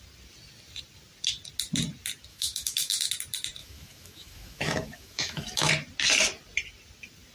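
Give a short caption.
Small hard-plastic dollhouse furniture pieces clicking and clattering as they are handled, in about five bursts of quick clicks with quiet pauses between them.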